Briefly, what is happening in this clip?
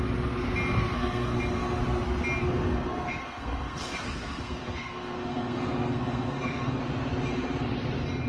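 A repeating ding, like a grade-crossing bell, sounds steadily over a low train rumble.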